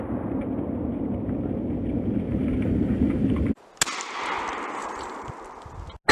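Two sharp .410 double-barrel shotgun blasts about two seconds apart, the first about three and a half seconds in, loaded with 000 buckshot and striking a spaghetti squash. A steady rushing background noise runs under and between them.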